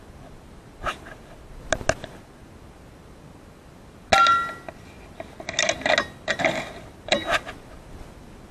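A single shot from a .22 FX Maverick PCP air rifle about four seconds in: a sharp crack with a brief metallic ring. It is followed by a quick run of irregular knocks and flutters as the hit bird flaps and thrashes on the wooden beam. Two lighter clicks come a couple of seconds before the shot.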